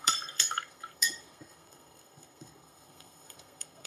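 Three light clinks with a short bright ring, the third ringing longest, followed by faint handling ticks.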